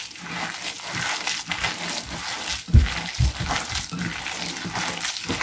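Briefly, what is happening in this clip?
Gloved hand kneading and squeezing raw minced chicken with herbs, spices, cornflour and egg in a glass bowl: a continuous run of irregular, soft wet squelches and crackles.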